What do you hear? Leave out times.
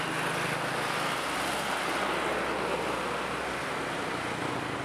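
Road traffic: a motor vehicle's engine running steadily under a broad rush of road noise.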